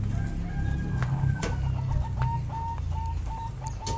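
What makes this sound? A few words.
bird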